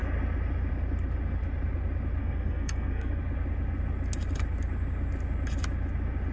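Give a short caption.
Toyota Fortuner engine idling, a steady low rumble heard inside the cabin, with a few faint clicks over it.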